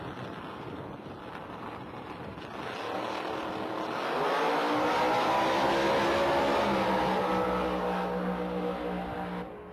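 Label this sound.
race car engine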